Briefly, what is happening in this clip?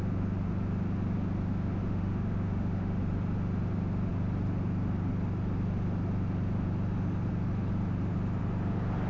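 Golf cart driving along a paved road at a constant speed, its motor giving a steady low hum over road and tyre noise.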